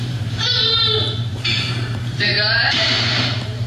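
A high-pitched voice sounds in two short stretches, one about half a second in and a shorter one past the two-second mark, over a steady low hum.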